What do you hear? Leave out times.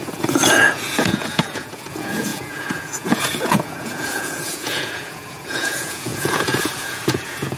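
Light handling noises in the car's footwell: scattered soft knocks, clicks and rustles as parts and tools are moved on the carpeted floor.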